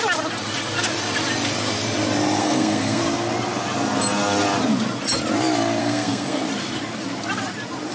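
Motor vehicle engines going by, their pitch rising and falling twice, with voices in the background.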